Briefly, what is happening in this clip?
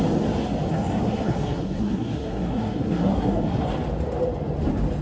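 Passenger train running along the track, heard from its rear observation car: a steady low rumble of wheels on rails, with a few faint clicks.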